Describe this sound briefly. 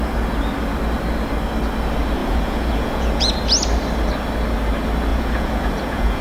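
Small birds chirping.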